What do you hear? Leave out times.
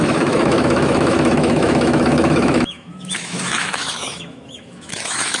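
Miniature toy tractor's small electric motor running steadily with a fast buzzing pulse.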